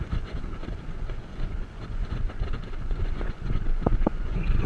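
Mountain bike rolling over a cobblestone street: a steady, jittery rumble and rattle from the tyres and frame on the uneven stones, with wind on the microphone. Two short sharp knocks about four seconds in.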